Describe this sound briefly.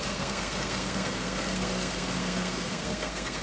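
Vehicles driving through floodwater in heavy rain: engines running and tyres splashing against a steady hiss of rain.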